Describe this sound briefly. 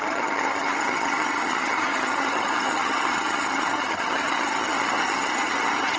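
An engine idling steadily, one constant drone with no change in pitch or level.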